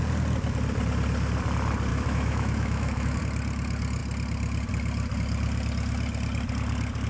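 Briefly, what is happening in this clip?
Piper PA-18 Super Cub's piston engine and propeller running.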